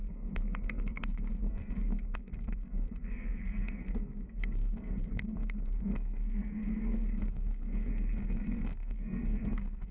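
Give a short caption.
Mountain bike descending a rough dirt forest trail, heard from a camera on its handlebars: a loud steady rumble of tyres and rushing air, with dense rattling clicks from the bike jolting over bumps.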